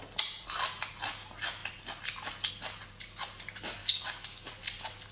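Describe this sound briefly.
Close-up chewing of crunchy hand-peeled bamboo shoot: an irregular run of crisp bites and wet mouth clicks, over a faint low steady hum.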